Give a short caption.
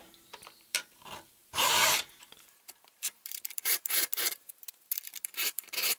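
Flat file rasping on the depth gauges of a Stihl MS 231 C's .325 saw chain, filing them down to the guide. First come a handful of separate, slower strokes with pauses between them.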